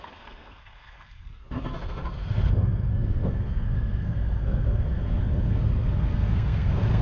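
A vehicle engine comes in suddenly about one and a half seconds in and settles into a loud, steady low rumble.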